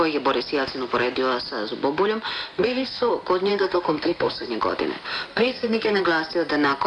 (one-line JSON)
{"title": "Radio under sanctions Belgrade, Serbia", "date": "1999-06-25 20:00:00", "description": "archive recording, from a trip to Belgrade in 1999", "latitude": "44.80", "longitude": "20.49", "altitude": "140", "timezone": "Europe/Belgrade"}